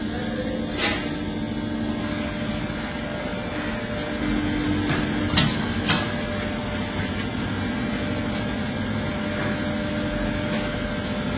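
A steady mechanical hum with a few fixed pitches, broken by sharp knocks: one about half a second in and two close together about five and a half seconds in.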